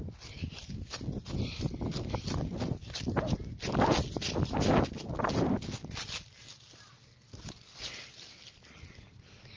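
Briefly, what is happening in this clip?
Handling noise from a phone carried and covered while someone moves: a long run of irregular knocks, rubs and rustles on the microphone.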